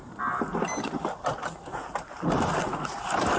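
Inside a moving car, picked up by a body-worn camera: a low running rumble with scattered knocks and rustles of the camera against clothing. A short tone sounds under half a second in, and a heavier thump comes nearly two and a half seconds in.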